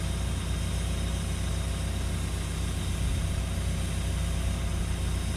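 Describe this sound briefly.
Cat 314E excavator's diesel engine idling steadily.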